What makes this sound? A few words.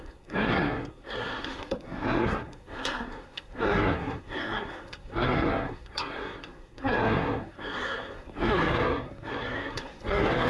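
breathing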